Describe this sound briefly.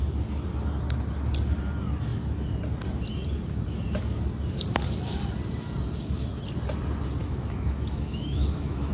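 Outdoor park ambience: scattered bird chirps over a steady low rumble.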